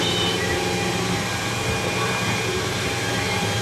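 A steady low mechanical hum with faint hiss, unchanging throughout.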